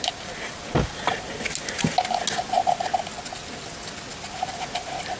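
Scattered metallic clicks and taps of a hand socket wrench working loose the oil pump housing bolts on a Toyota 3S-FE-family engine, with a short run of light quick clicks about two and a half seconds in.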